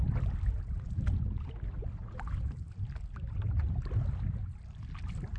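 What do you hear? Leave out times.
Small splashes and drips of water around a canoe.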